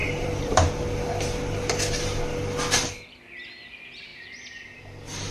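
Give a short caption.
Kenwood mini chopper's electric motor running as it grinds spiced mutton mince.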